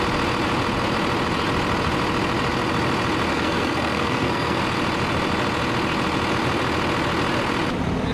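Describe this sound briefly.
Police bomb squad step-van truck running close by.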